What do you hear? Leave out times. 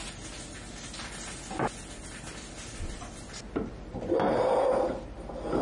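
Tableware being handled and set down on a table.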